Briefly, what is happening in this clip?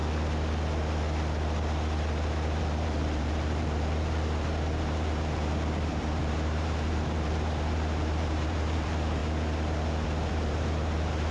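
Cessna 172's piston engine and propeller in steady cruise: a constant, unchanging low drone with a hiss of rushing air over it.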